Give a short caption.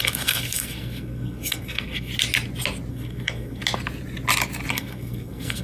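Thick paper tag pages of a collage junk journal being handled and turned.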